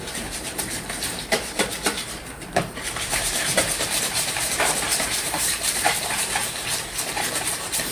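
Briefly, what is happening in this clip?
Wire whisk beating eggs and melted butter in a plastic mixing bowl: a rapid run of clicks and scrapes against the bowl.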